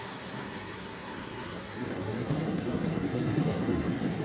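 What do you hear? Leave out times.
Heavy rain pouring down in a windy downpour, a steady rush.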